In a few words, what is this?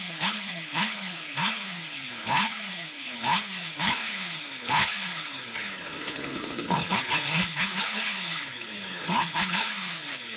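RC car engine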